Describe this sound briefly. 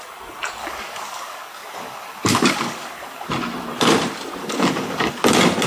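A canoe being swung down from a portager's shoulders and set on a rocky shore.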